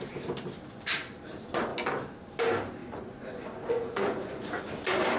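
Foosball table knocks and clatters: half a dozen sharp hits of the ball and metal rods against the table, the loudest about two and a half seconds in and a longer rattling clatter near the end.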